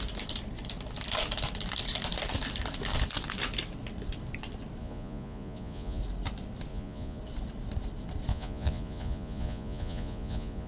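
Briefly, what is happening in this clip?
Foil Panini Contenders football card packs being torn open and crinkled by hand, in repeated noisy bursts of wrapper rustling.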